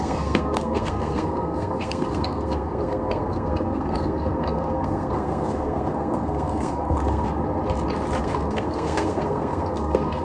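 Close-miked eating: a person chewing food, with many quick, irregular wet mouth clicks and smacks over a steady low background noise.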